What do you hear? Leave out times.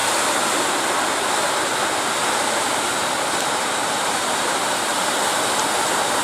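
Surf breaking and washing onto the shore: a steady rush of noise that swells a few times.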